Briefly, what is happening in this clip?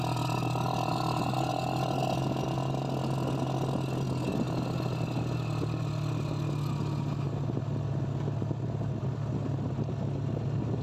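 Small vehicle engine running steadily as a low drone, heard from aboard an open-sided vehicle.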